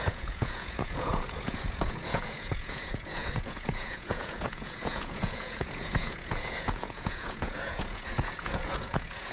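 Mountain bike ridden fast down a rocky dirt trail: tyres running over loose gravel and dirt, with rapid knocks and rattles from the bike over the bumps, several a second.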